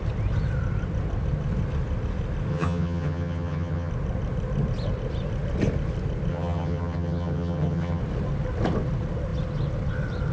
Berlin, Treptower Park, river Spree - rowing regatta training
Treptower Park, at the river Spree, training for a rowing regatta, boats passing-by back and forth, river side ambience
(SD702, DPA4060)